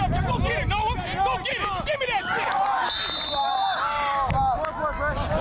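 Several indistinct voices talking and calling out at once, overlapping throughout.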